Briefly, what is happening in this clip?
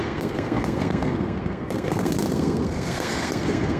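Fireworks display.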